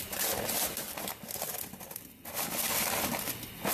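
Newspaper crinkling and rustling as it is handled, fried chicken pieces being tipped off it into a pot of gravy, with the loudest rustle near the end.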